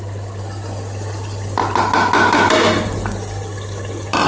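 Wooden spoon knocking and scraping against an aluminium cooking pot while green chillies are stirred into curry: a quick run of about six knocks about one and a half seconds in, then a short scrape near the end.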